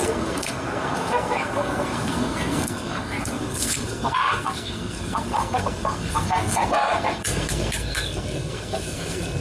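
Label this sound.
coconut cracking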